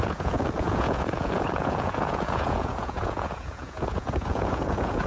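Wind buffeting the microphone of a phone filming from a moving vehicle, over the vehicle's engine and road noise.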